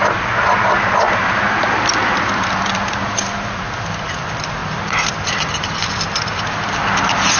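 Small metallic clicks and clinks of a hardened steel gauge pin in the drilled bore of a stainless steel part as the pin is pushed in and the part is handled. There is one sharper click about three seconds in and a quick run of light clicks near the end.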